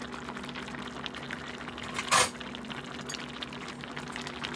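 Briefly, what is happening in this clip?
Soy-and-vinegar adobo sauce with squid simmering in a wok: a steady fine crackle of bubbles over a low hum.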